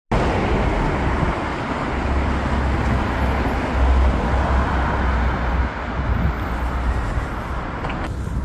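City street traffic: cars passing steadily, with a deeper engine rumble swelling in the middle. It starts after half a second of silence and turns quieter and duller near the end.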